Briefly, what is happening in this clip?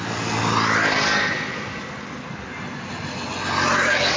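Vehicles passing on a highway.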